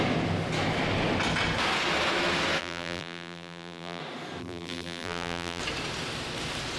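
Metalworking shop noise: a steady low machine hum under loud rushing noise and metal clatter, dropping abruptly about halfway through and coming back about three-quarters of the way in.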